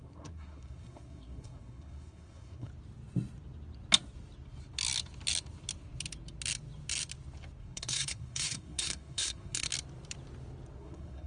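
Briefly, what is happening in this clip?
Hand ratchet working loose the alternator mounting bolts.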